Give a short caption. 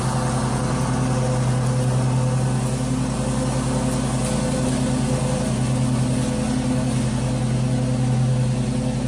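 Engine of a Ferris hydrostatic walk-behind commercial lawn mower running steadily under mowing load.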